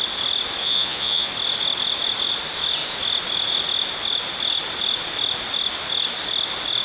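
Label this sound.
insects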